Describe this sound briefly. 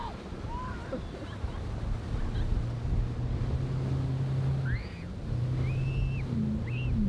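Inboard engine of a Nautique G23 towboat droning steadily under way while towing a tube, over the rush of wake and spray.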